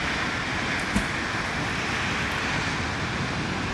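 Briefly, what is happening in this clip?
Steady rushing noise, like an outdoor roar of wind, surf or distant traffic.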